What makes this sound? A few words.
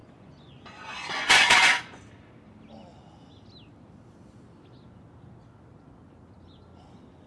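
scraping clatter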